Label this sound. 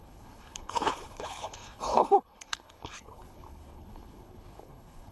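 fish splash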